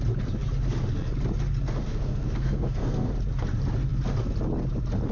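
Boat's outboard motor running steadily at trolling speed, a constant low hum, with wind buffeting the microphone.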